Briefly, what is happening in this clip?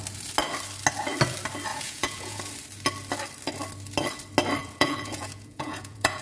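Metal spoon scraping and knocking fried rice out of a hot frying pan onto a plate, with many sharp clicks of spoon on pan.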